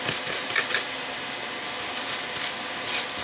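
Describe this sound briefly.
Soft handling sounds as a small printed circuit board is wiped and scrubbed clean by hand with a cloth, with a few scattered light clicks.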